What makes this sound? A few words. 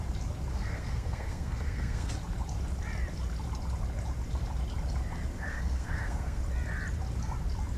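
boat motor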